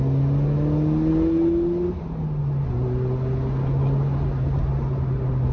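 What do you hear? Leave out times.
Ford Fiesta ST150's 2.0-litre four-cylinder engine through its newly fitted exhaust, heard from inside the cabin.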